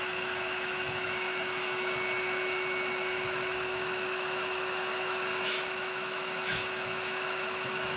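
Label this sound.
air pump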